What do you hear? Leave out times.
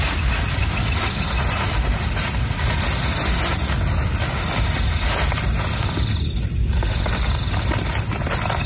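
Night-time insects buzzing in a steady high-pitched drone, with a few soft rustles.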